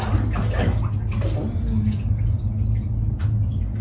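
Water sloshing in a birthing pool as a woman shifts position in it, over a steady low hum, with a low voice sound now and then.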